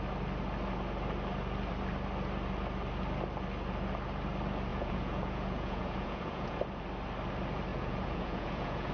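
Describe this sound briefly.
Steady rush of muddy floodwater pouring across a highway, with the low, even hum of vehicle engines running underneath.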